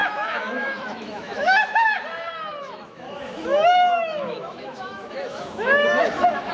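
People's voices making rising-and-falling vocal sounds without clear words, the loudest a long arching cry about three and a half seconds in.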